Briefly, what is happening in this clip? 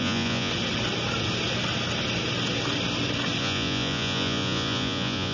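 Model passenger train rolling along the layout's track.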